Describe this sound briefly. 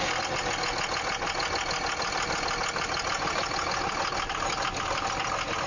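Dodge Ram's 6.7 L Cummins inline-six turbo-diesel, just started and idling with a rapid knocking clatter. The truck's complaint is a rough idle, later traced to cylinders 1 and 6 not performing to specification.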